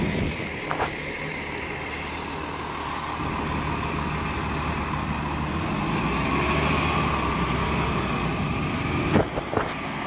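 City transit bus's diesel engine running as the bus pulls away and drives off: a steady low engine drone with a whine that swells and then fades. Two sharp knocks near the end.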